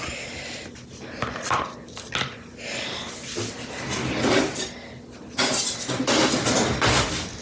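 Light knocks and clatter of kitchen things being handled and set down on the counter, including a plastic cutting board, with a heavier thump about six and a half seconds in.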